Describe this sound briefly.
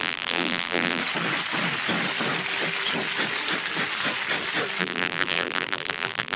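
A man imitating battle noise with his voice into a microphone: a dense, rapid rattle of mouth-made machine-gun fire and blasts.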